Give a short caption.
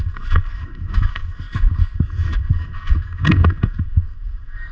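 Snowboard sliding along a packed snow traverse: a steady scraping hiss of the board on snow with wind rumbling on the microphone.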